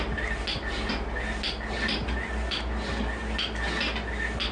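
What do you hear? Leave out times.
Hand pump on a vacuum compression bag worked up and down, sucking the air out of the bag.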